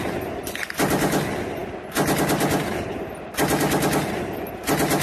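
Machine-gun fire in five bursts of about a second each, each a rapid rattle of shots, separated by short gaps.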